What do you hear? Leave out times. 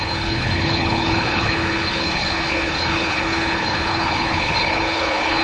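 Airbus A310 (CC-150 Polaris) twin turbofan jet engines at take-off thrust as the aircraft lifts off and climbs away.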